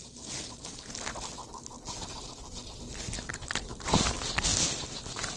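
Small dog sniffing and eating raw vegetables from a bowl, with hissy sniffs and crunchy chewing clicks. The loudest crunching comes about four seconds in.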